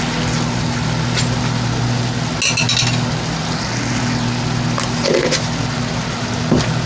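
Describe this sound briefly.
Scattered clinks and knocks of a metal utensil and kitchen cookware.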